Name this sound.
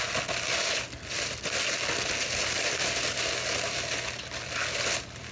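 tissue paper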